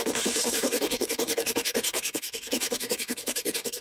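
Pencil on paper: quick, steady back-and-forth shading strokes, scratching as a solid black area is filled in with graphite.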